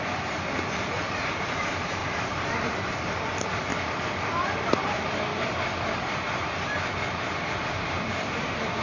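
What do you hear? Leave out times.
Fire truck's aerial ladder engine and hydraulics running to work the platform: a steady drone with a high, even whine.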